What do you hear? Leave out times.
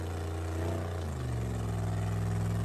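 Mud bog truck's engine held at high revs as it churns through a deep mud pit, the pitch rising and falling with the throttle. In the last part, several quick drops and climbs in revs.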